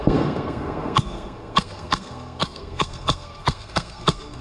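Airsoft guns firing single shots: about ten sharp cracks at uneven intervals.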